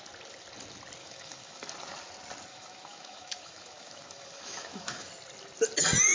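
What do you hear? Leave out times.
Thick turnip-and-spinach curry simmering and sizzling in a metal pot while a wooden spoon stirs it, with scattered small clicks of the spoon.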